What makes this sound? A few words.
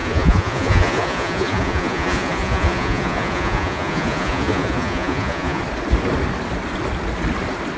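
sea water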